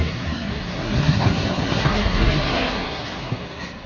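Steady rushing noise with a low rumble, swelling through the middle and easing off toward the end.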